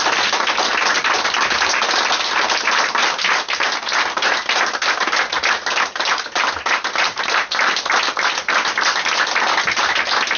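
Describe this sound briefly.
Audience applauding, a steady, sustained round of many people clapping.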